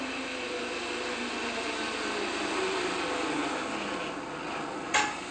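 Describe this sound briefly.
Small material cableway running as a hay load comes down the wire rope: a steady whirring with a pitch that rises and falls.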